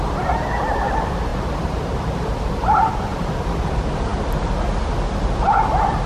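Short animal calls: a faint one near the start, then two short calls about three seconds apart, the last the loudest. A steady low rumble runs underneath.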